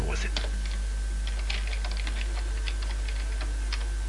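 Computer keyboard keys clicking in quick, irregular strokes as a word is typed, over a steady low hum.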